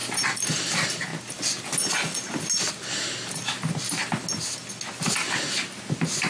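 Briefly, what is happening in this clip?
Small dog play-fighting with a cat on a rug.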